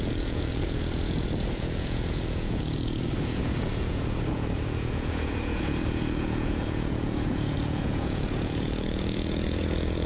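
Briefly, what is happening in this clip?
Motorcycle engine running at riding speed, its note rising and falling with the throttle, under steady wind and road noise.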